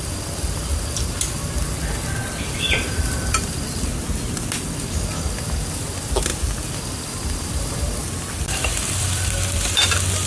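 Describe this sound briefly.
Beef grilling over charcoal.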